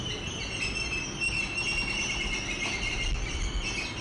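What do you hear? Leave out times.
A dense chorus of birds chirping, with many overlapping high calls and drawn-out, wavering squeals, over a steady low rumble.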